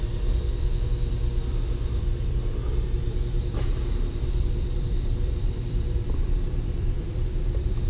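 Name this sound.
quadcopter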